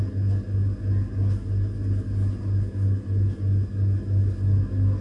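Low electrical hum that swells and fades about two and a half times a second, with a few faint light ticks over it.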